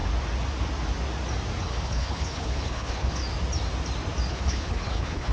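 Steady rustling of bamboo leaves in the wind, with a low rumble of wind underneath. From about a second in, a small bird sings a run of short high chirps, about three a second, for some three and a half seconds.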